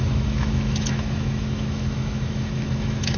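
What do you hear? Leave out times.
A steady low hum, like a running engine or machine, with a few small metallic clicks and clinks from parts and tools being handled on the engine's valve cover.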